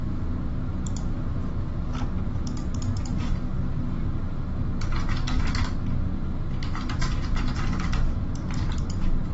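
Typing on a computer keyboard in irregular bursts of quick clicks, over a low steady room hum.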